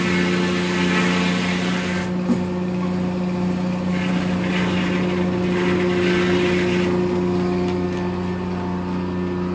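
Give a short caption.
Corley circle sawmill running at steady speed, its engine hum constant, with two long stretches of harsher, higher noise as the blade cuts through a pine log. A couple of single sharp clicks stand out.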